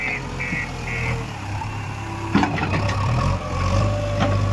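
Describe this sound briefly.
Backhoe loader's diesel engine running steadily.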